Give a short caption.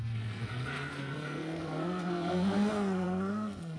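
Mk2 Ford Escort rally car's engine at high revs as it drives past on a gravel stage, the engine note rising and falling with the throttle over a hiss of spraying gravel.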